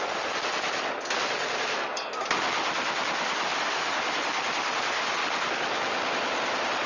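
Celebratory automatic gunfire from AK-47 rifles: rapid, overlapping shots that run together into a continuous crackle, with two brief breaks about one and two seconds in.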